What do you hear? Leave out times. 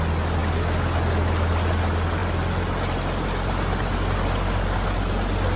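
Land Rover Defender's Td5 five-cylinder turbodiesel running steadily under load as it pushes through deep floodwater, under the continuous rush and splash of the bow wave against the body.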